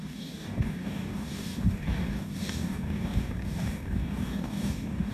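Wind rumbling on a handheld phone microphone while cycling. A soft hiss repeats about once a second, and a few sharp knocks come from handling the phone.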